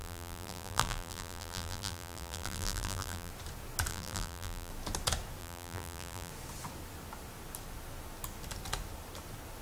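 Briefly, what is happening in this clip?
Typing on a computer keyboard.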